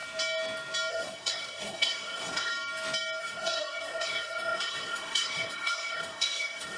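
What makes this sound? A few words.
steam locomotive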